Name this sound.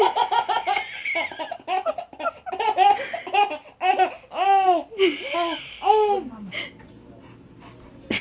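baby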